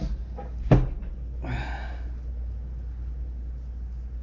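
Parts of a dismantled pressure washer pump being handled on a workbench: a sharp clack about a second in, then a short scraping rustle, over a steady low hum.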